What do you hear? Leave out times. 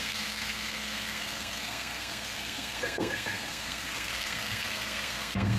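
Chicken breasts sizzling in a frying pan of red wine reducing, a steady hiss that slowly softens.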